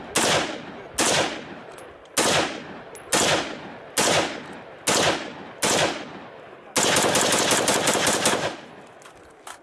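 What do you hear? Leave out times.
AR-15-style rifle fired at a range.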